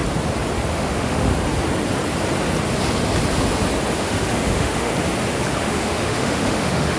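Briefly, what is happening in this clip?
Ocean surf breaking and washing ashore in a steady, even rush, with wind buffeting the microphone.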